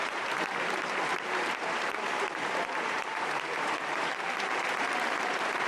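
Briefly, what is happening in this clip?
Large theatre audience applauding steadily, with sharp individual claps close by standing out from the dense mass of clapping.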